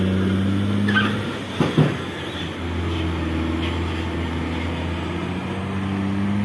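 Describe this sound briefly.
Hino dump truck's diesel engine running as the truck drives through mud.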